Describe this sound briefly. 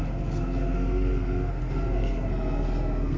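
A tractor's diesel engine running under load while towing a stuck tractor, heard from inside the cab as a steady low rumble whose pitch drifts slowly.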